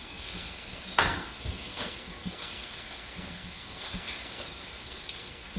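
Kitchen faucet running a steady stream of water into a silicone collapsible colander over a stainless-steel sink, spattering like rain. There is one sharp knock about half a second in and a smaller one near the end.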